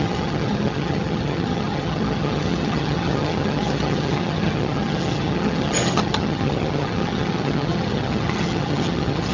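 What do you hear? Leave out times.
Bell 4206D tractor's diesel engine running steadily at idle, a low even hum. A few sharp clicks and rattles stand out over it.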